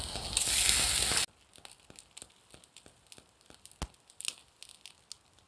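Steaks sizzling on a small stainless steel camping grill over a wood campfire: a steady hiss that cuts off abruptly about one and a half seconds in. After that come faint, scattered crackles and pops of the burning wood, with one louder pop near the middle.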